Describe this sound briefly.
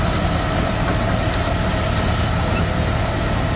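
A Caterpillar excavator's diesel engine running steadily with a low rumble and a constant whine.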